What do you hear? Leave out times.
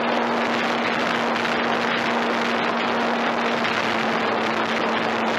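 Electric RC model airplane's motor and propeller in flight, heard from a camera on the wing: a steady hum under loud rushing wind noise.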